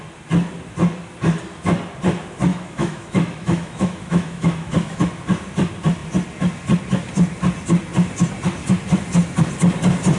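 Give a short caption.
Saxon VII K narrow-gauge steam locomotive 99 761 working hard towards and past the listener.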